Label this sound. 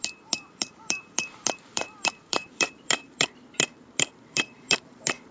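hammer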